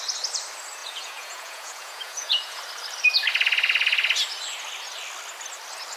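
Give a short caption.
Several songbirds singing and calling: overlapping high trills and chirping phrases.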